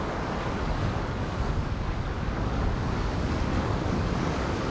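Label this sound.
waves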